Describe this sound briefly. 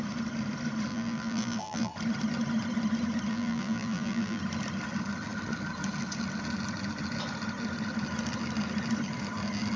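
Cherry Pi IIIS delta 3D printer running a print, its stepper motors humming and whining in tones that shift as the arms move the print head.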